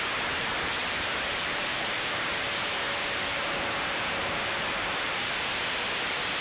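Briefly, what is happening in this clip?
Loud, steady rushing roar of airflow and the 75mm electric ducted fan of an HSD Viper model jet in flight, picked up by a camera mounted on the plane. The sound is hissy and saturated, with a faint hum underneath that drifts slightly in pitch.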